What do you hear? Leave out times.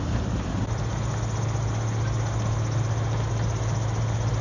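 Steady machinery noise: a constant low hum under a high whine, running without a break.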